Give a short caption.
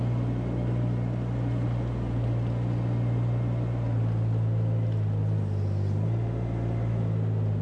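A farm machine's engine running steadily, its pitch dropping and coming back up a few times as the revs change under changing load.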